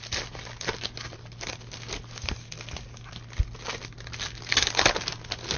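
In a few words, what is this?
foil wrapper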